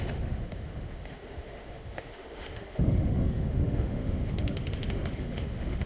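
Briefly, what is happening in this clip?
Wind buffeting the microphone of a camera on a moving mountain bike, over tyre rumble on dirt trail and stone paths, rising and falling in surges, with occasional sharp rattles and clicks from the bike.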